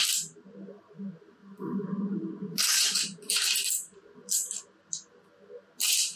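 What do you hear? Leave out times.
Small flat wooden discs clattering against one another and onto a hard tabletop as a handful is dropped and spread out, in several short bursts of clicks.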